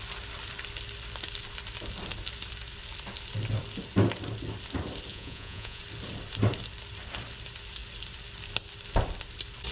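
Sausage patty and bacon sizzling in hot grease in a cast iron skillet, a steady hiss, with a metal spatula knocking and scraping against the pan a few times, loudest about four seconds in.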